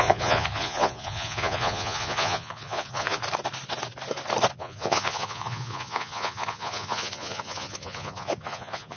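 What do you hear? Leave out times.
Stiff, dried deer hide crinkling and crackling as it is pressed and rubbed by hand, being broken down after oiling to soften it into buckskin. The crackles come irregularly, in quick runs.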